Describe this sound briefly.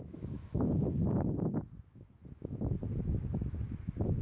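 Wind buffeting the microphone in uneven gusts.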